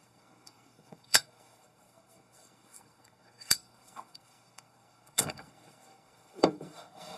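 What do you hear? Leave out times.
Zippo windproof lighter handled.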